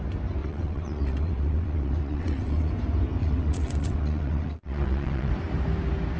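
Steady low vehicle rumble, with a brief drop-out about five seconds in.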